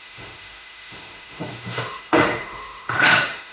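Metal bench scraper knocking on a wooden pastry board while gnocchi dough is cut: a few light knocks, then two loud ones less than a second apart, each with a short metallic ring.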